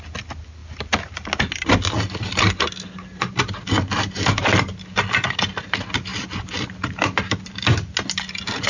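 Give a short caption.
Old staples being pried out of wooden tambour slats with a flat metal multi-tool blade: an irregular string of small sharp metal clicks and light scrapes, with pulled staples clinking as they are gathered into a tin.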